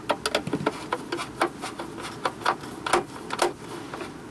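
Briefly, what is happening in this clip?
Irregular light clicks and ticks as the lid of a Grundfos CU 200 control box is closed and its screws are turned with a hex key, ending with two sharper clicks.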